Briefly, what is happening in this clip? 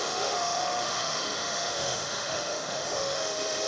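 Off-road race buggy's engine running hard at high revs, its pitch rising and falling as the driver works the throttle up the dirt track.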